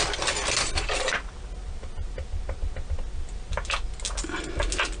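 Light clicks and short rustles of hands handling tools and clay on a glass craft mat. A few rustles come in the first second or so, sparse faint taps follow, and a few more come near the end.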